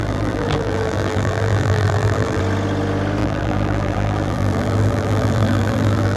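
John Deere 1025R compact tractor's three-cylinder diesel engine running steadily under load as the front loader digs into a pile of slid soil and lifts a bucketful, with a higher whine coming and going over the low engine note.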